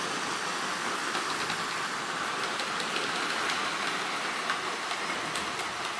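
Hornby OO gauge model BR Standard Class 9F 2-10-0 locomotive and its freight wagons running on the track: a steady hiss of wheels and motor, with faint clicks now and then.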